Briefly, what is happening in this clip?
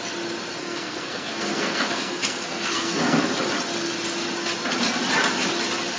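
Doosan DX225 hydraulic excavator demolishing a concrete-and-brick building.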